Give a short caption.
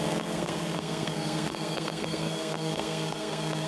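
DJI Phantom 2 quadcopter's electric motors and propellers running as a steady buzzing hum, heard from the camera on the drone.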